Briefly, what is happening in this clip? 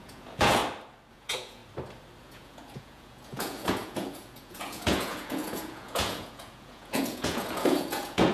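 Footsteps thudding up a stairway while carried suitcases knock against the steps and banisters.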